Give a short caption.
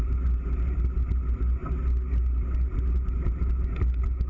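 Mountain bike riding fast over grass and dirt trail, heard from a GoPro in its waterproof housing: a steady low rumble of wind and trail vibration, with many scattered clicks and rattles from the bike.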